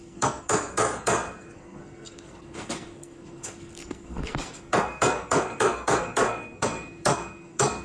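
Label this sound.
hammer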